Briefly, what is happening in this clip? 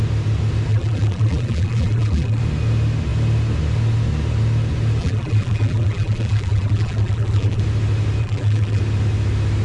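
Twin piston engines and propellers of a Beechcraft Baron B55 droning steadily inside the cockpit on final approach to landing. The low drone carries a rhythmic throb.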